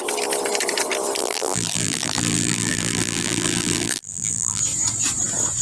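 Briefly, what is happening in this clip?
Light metallic clicks and clinks of tools and parts being handled while an engine mount is refitted.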